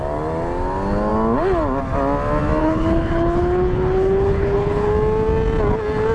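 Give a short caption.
Small motorcycle engine accelerating under load.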